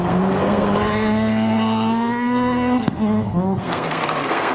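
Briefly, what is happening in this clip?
Rally cars driven hard on gravel stages: engines revving up and dropping back with each gear change as the cars pass.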